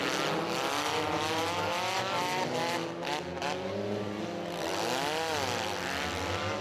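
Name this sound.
car engines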